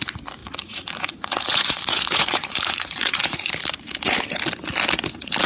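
Foil wrapper of a trading-card pack crinkling and tearing as it is ripped open by hand; the crinkling stops near the end.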